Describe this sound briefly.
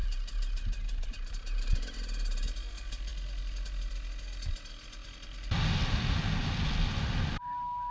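Enduro dirt bike engines running on a gravel road.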